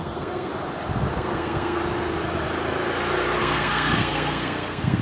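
A passing vehicle's engine: a steady hum that swells to its loudest about three and a half seconds in, then fades away.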